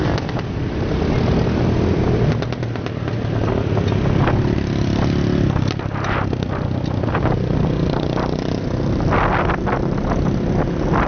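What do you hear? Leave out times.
Motorcycles and a car riding together in city traffic: steady engine and road noise, the engines' pitch rising and falling.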